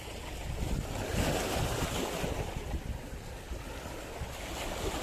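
Small sea waves washing against a rocky shore, swelling louder for a second or so near the middle, with wind buffeting the microphone.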